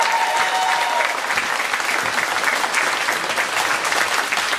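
Audience applauding, many hands clapping steadily. A single voice holds a drawn-out call over it at first and fades out about a second in.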